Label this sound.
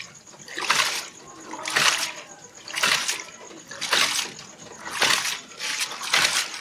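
ram pump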